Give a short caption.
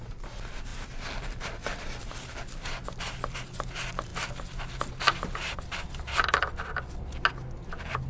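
Scattered metallic clicks and scrapes of a BMW M54 engine's VANOS solenoid being loosened with a 32 mm wrench and unscrewed by hand, with shop towels rustling beneath it.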